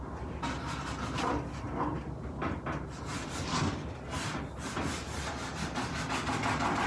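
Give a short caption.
Paint brush scrubbing and dabbing a little chalk mineral paint onto a metal bucket in a run of short, quick strokes.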